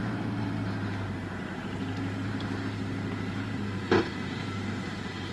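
Schiltrac transporter's engine running steadily while the machine crosses a steep slope with a loader wagon. A single sharp knock sounds once, close to four seconds in.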